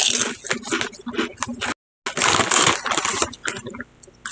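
A man chewing Lay's potato chips close to the microphone: dense, irregular crackling crunches, with the sound cutting out completely for a moment about two seconds in.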